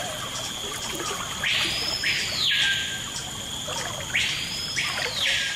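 Rainforest insects and birds: a harsh call that sweeps up in pitch, holds and drops back, heard twice about three seconds apart, over a steady high-pitched insect whine and faint bird chirps.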